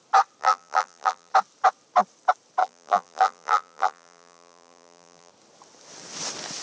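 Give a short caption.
Turkey yelping.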